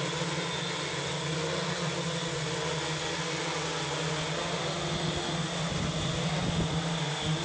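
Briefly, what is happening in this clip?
DroidWorx SkyJib Light X4 octocopter hovering low, its eight electric motors and propellers making a loud, steady drone with high whining tones. Its flight-controller gains are not yet tuned.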